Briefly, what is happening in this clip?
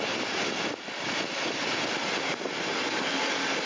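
DB class 218 diesel-hydraulic locomotive growling under load as it hauls a two-coach train up a steep grade, heard from a window of the train, with a steady engine drone under a dense rush of wind and wheel noise.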